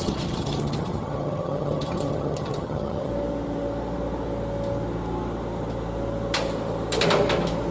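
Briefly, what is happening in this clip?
Liebherr road-rail excavator running steadily at a track rebuild, its engine hum and a constant whine under repeated metallic clanks and knocks of work on track and ballast.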